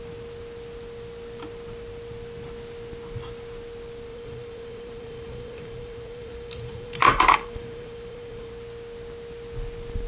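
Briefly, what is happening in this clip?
A faint steady tone at one pitch, like an electrical hum.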